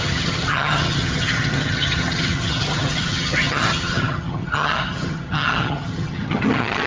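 Kitchen faucet running while a man drinks straight from the stream to cool a mouth burning from a super-hot pepper chip. The water noise drops away about four seconds in, and several short loud bursts of breath and spluttering from his mouth break in along the way, the biggest near the end.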